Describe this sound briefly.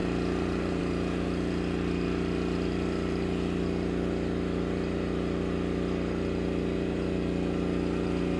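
Small engine of a homemade CAD Digger Model 728 mini backhoe running steadily while the backhoe is worked.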